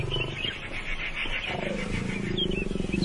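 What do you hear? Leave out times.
Asiatic lion growling.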